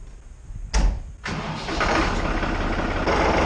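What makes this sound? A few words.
tractor engine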